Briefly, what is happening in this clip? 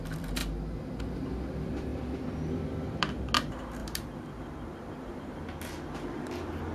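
Scattered small clicks and taps of a screwdriver turning out screws and of hands handling the metal and plastic parts inside a video projector.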